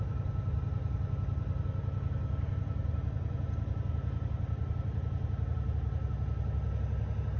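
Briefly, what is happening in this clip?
Semi-truck diesel engine and road noise heard from inside the cab while driving, a steady low drone.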